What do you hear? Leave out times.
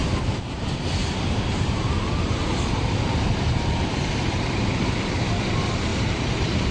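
Steady road-traffic noise of a busy city street: a continuous rumble of passing vehicles that holds level throughout.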